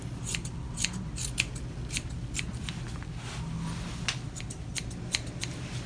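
Straight grooming scissors snipping through a dog's hair: a dozen or more light, crisp snips at irregular intervals.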